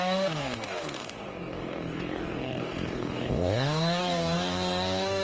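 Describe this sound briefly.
Chainsaw cutting through apple tree limbs in three long runs, its pitch sagging and wavering as the chain bites into the wood. Between cuts the motor winds down in a falling whine, and it revs up again for the next cut.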